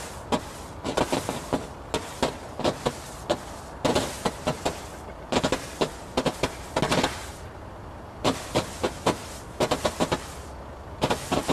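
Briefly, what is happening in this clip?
Evolution Northern Lights 56-shot firework candle, Silver Mine version: a rapid, irregular string of pops and bangs as the mines fire.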